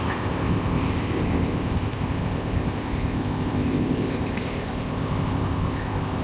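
City street traffic: a steady rumble of cars and other vehicles running along a busy avenue.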